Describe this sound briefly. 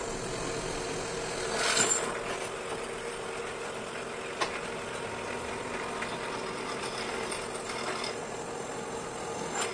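Benchtop drill press motor running steadily, with a few sharp metallic clanks and knocks as steel angle bars are handled on its table.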